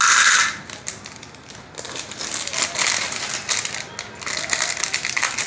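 A foil candy packet of Cadbury Gems torn open in one sharp rip about a quarter second in, then the wrapper crinkling and crackling in the hands, with small clicks, for the rest of the time.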